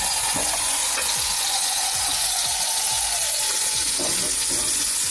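Steady rush of running water filling a pressure cooker loaded with mason jars, with a few light knocks.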